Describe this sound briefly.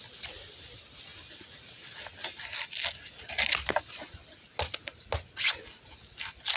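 A large knife chopping and shaving the husk off a green coconut resting on a wooden stump.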